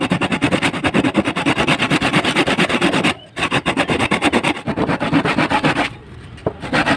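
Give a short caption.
Handsaw cutting across a wooden board: rhythmic rasping back-and-forth strokes of the teeth through the wood.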